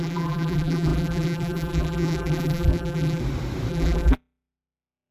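Car driving through a sandstorm, heard from inside the cabin: a steady low rumble of road and wind noise that cuts off suddenly to silence about three-quarters of the way in.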